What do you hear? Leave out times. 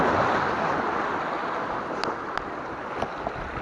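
Small sea waves washing and splashing over shoreline rocks.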